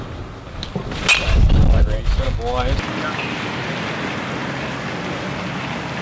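A single sharp crack of a bat hitting a baseball in a batting cage about a second in, followed by wind rumbling on the microphone and a brief faint voice. After that comes a steady outdoor hiss.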